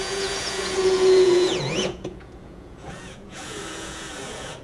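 Cordless drill working on a wooden birdhouse box. It whines steadily for about two seconds, and its pitch drops as it slows under load just before it stops. A second, quieter run of about two seconds follows.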